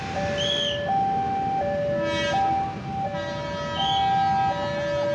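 Railroad level-crossing warning alarm sounding a steady two-tone signal, alternating between a low and a high note about every three-quarters of a second, warning that a train is approaching. Two short high-pitched notes sound over it, about a second in and again near four seconds.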